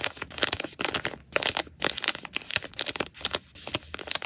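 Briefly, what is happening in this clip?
Crinkling and tapping of plastic packaging as hands handle small clear zip-lock snack bags and peel paper labels from a roll to press onto them. It is a rapid run of sharp crinkles and taps.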